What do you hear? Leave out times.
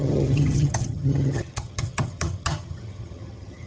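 A hand kneading and pressing minced beef mixture in a plate: soft squishing.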